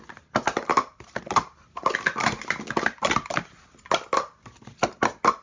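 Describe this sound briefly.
New blue Speed Stacks sport-stacking cups being rapidly stacked up into pyramids and collapsed back down on a stack mat: quick plastic clacks and rattles as the cups nest, slide and set down, with only short pauses between runs.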